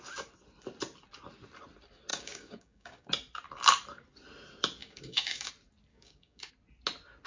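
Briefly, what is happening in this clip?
Dungeness crab being eaten: shell cracking and tearing, and the meat chewed, in a long run of short sharp crackles.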